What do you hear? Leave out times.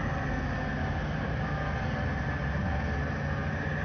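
Diesel engines of SHANTUI bulldozers and dump trucks running under load, with a reversing alarm beeping in short, evenly spaced tones at intervals.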